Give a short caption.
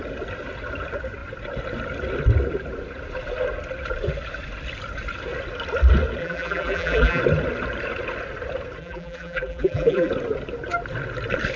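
Swimming-pool water heard underwater: a steady muffled rushing and bubbling as swimmers move through the water.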